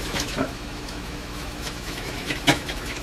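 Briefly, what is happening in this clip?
Knife cutting a cooked ribeye roast on a cutting board.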